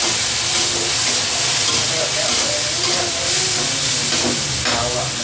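Chopped food sizzling as it fries in an aluminium pan, stirred with a utensil that scrapes and taps against the pan a few times.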